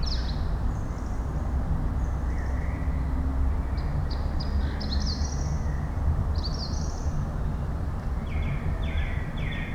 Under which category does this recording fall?
Soundscapes > Nature